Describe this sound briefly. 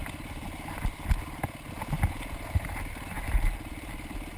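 Off-road dirt bike engine running and revving under the rider as it is ridden hard along a rough wooded trail, with frequent short knocks and rattles.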